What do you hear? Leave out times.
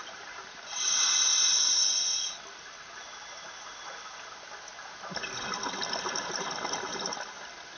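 A scuba diver breathing through a regulator underwater: three breath cycles, each a loud, steady hiss of air drawn through the demand valve and a lower, uneven rush of exhaled bubbles.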